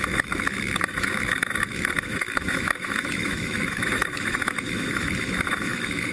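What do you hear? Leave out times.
Mountain bike rolling fast down a dirt trail, heard through a GoPro clamped to the seatpost: a steady rush of tyre and trail noise with constant small rattles and knocks from the bike.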